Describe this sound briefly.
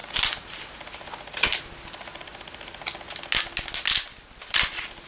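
Pages of a paper art journal, primed with gesso and painted, being turned by hand.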